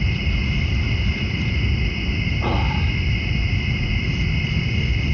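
Steady chorus of night insects, a constant high chirring, over a low rumbling background noise. A brief falling sound comes about halfway through.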